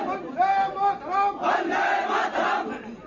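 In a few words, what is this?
crowd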